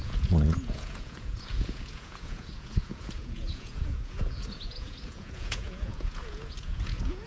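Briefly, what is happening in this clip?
Footsteps on a muddy earth path, with faint bird chirps.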